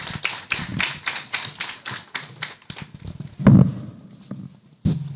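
A run of light, sharp taps, about four a second, then a loud thump a little past the middle and a second thump near the end.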